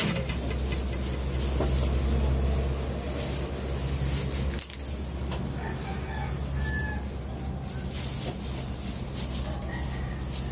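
A rooster crowing twice in the second half, faint behind a steady low hum and hiss.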